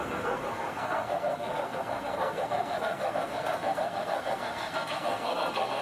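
Tinplate standard gauge toy steam locomotive and its cars running on three-rail track: a steady whirr of the electric motor and gears with a fast metallic rattle of the wheels on the tin rails.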